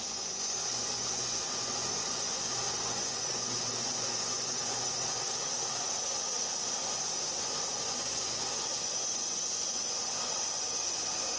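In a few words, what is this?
power tool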